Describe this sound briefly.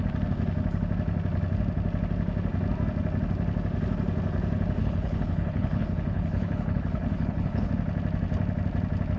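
CFMoto CForce 1000 ATV's V-twin engine running at a steady, modest throttle.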